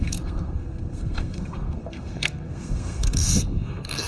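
Steady low rumble of wind on the microphone and water against a kayak's hull, with a few sharp clicks and brief high hisses from handling a spinning rod and reel, the longest hisses near the end.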